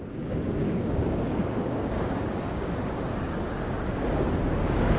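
Ocean waves and wind, a steady rushing surf sound that fades in and swells to its loudest near the end.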